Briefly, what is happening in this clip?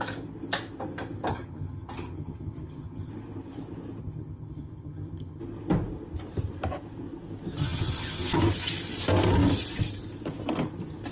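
Kitchen clean-up at the sink.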